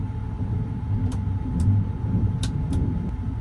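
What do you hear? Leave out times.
Steady low rumble of the Sunrise Izumo/Seto 285-series electric sleeper train running, heard inside a private sleeper compartment. A faint steady hum runs under it.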